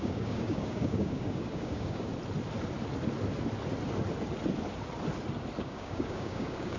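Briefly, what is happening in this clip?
Jeep driving through a stream crossing: water churning and splashing around it, mixed with engine noise and wind on the microphone.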